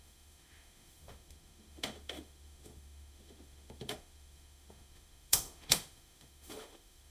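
Plastic clicks of DDR3 ECC memory modules being pressed into motherboard DIMM slots, the slot retention tabs snapping shut. There are several separate clicks, the loudest pair about five and a half seconds in, over a low steady hum.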